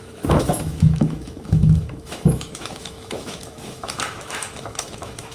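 A plastic packet being handled and pulled at by hand, crinkling and rustling, with four dull thumps in the first half.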